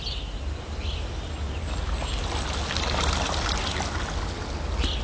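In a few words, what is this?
bird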